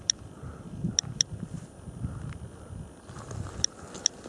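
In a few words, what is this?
dosimeter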